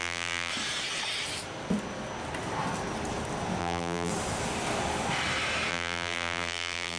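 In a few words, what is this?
milking machine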